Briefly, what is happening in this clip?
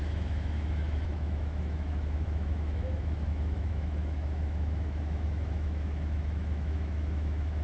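Outdoor city street ambience.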